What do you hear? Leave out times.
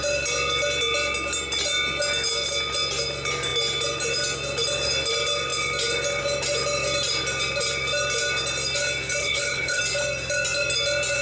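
Many cowbells on a herd of walking cows clanging together in a continuous jangle of several ringing pitches.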